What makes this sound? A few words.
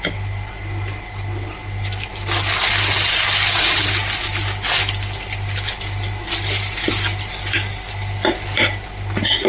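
spoon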